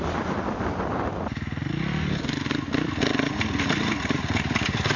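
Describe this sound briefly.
Enduro dirt-bike engines revving and accelerating over rough trail, their pitch rising and falling with the throttle as one bike after another passes.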